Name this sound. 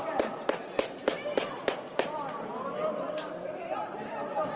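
clapping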